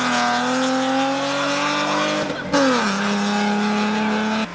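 Rally car engine held at high revs, its note climbing slowly, then falling about three seconds in and holding at a lower pitch. The level drops suddenly near the end.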